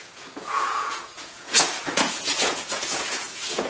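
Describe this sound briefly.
Sparring with boxing gloves and shin guards: irregular sharp slaps and thuds of punches and kicks landing, with feet stepping and shuffling on foam floor mats.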